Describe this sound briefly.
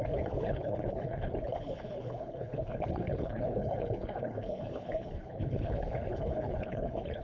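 Underwater scuba breathing.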